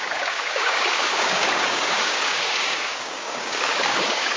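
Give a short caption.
Small waves washing up over a sandy beach.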